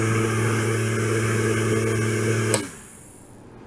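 Small 6 V DC motor spinning a fan propeller with a steady hum. A sharp relay click comes about three-quarters of the way in, and the motor cuts off as the Arduino's timed on-off cycle switches it out.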